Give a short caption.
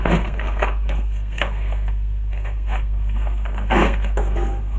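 Cardboard box being opened and handled: rustling, and a string of small knocks and scrapes as a light fitting with its plastic power cord is lifted out.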